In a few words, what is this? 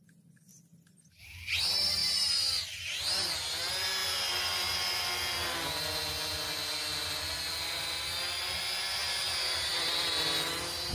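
toy drone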